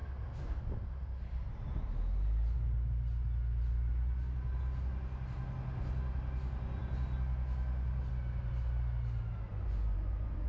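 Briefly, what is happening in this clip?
Heavy dump truck's diesel engine running loud and low.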